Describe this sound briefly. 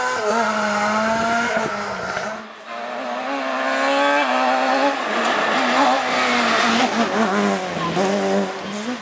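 Rally car engines run hard, one pass after another: the revs climb through the gears and drop sharply at each shift and on braking. The sound jumps abruptly from one car to the next several times.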